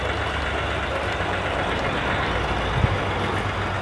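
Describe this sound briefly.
Model Class 03 diesel shunter's sound card playing a steady diesel engine note through the locomotive's small speaker as it runs hauling wagons.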